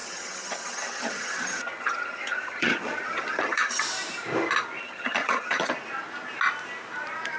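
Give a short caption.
Pressure cooker whistling.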